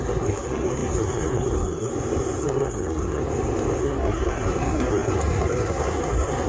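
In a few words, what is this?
gas torch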